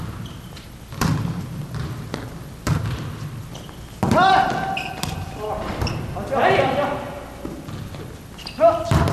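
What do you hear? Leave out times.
Volleyball thumping.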